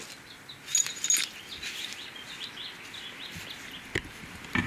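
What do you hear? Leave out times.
Plastic packaging bags crinkling and rustling in irregular bursts as items are shifted about inside a cardboard box.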